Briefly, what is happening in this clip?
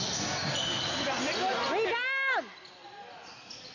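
Basketball game on a hardwood court in a large gym: a ball being dribbled, with indistinct shouts from players and spectators echoing in the hall.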